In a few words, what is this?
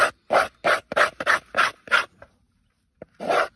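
scraping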